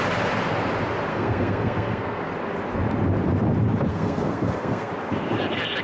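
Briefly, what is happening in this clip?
Four-engine KLM Boeing 747 jet passing low overhead on final approach.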